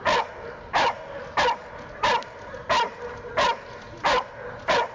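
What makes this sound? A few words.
dog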